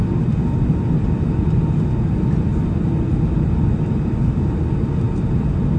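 Jet airliner engines heard from inside the passenger cabin: a steady rumble with a faint steady whine, holding level while the aircraft moves on the ground.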